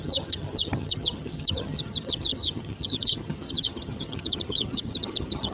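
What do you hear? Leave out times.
Chicks peeping in a group.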